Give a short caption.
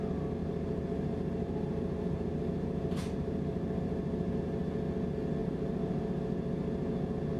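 Inside a Mercedes-Benz Citaro G articulated bus under way, its OM 457 hLA inline-six turbodiesel running.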